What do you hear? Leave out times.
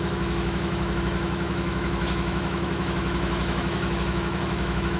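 Portable band sawmill's engine idling steadily, not under load.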